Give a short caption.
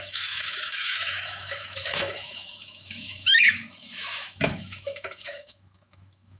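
Pet budgerigars feeding at a plastic seed dish in a wire cage.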